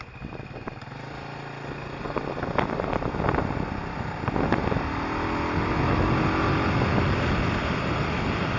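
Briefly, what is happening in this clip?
Motorcycle engine running on the move, with wind buffeting the microphone.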